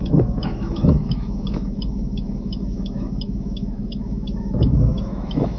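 Insects calling: a steady high-pitched drone with short regular chirps about three a second, over a low rumble.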